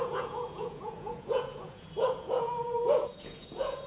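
A dog whining and yelping in a series of short, high cries, with one longer held whine a little past halfway.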